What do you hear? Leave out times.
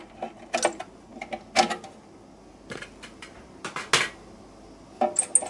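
Clicks and clatters of hard plastic as the vented lid of a clear plastic insect case is unclipped, lifted off and set aside, and a hand reaches into the case. The sharp clicks come in a scattered string.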